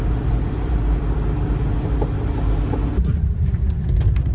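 BMW E30 325i's 2.5-litre straight-six running steadily while driving at low speed, heard inside the cabin along with road and drivetrain noise. The higher part of the noise drops away abruptly about three seconds in.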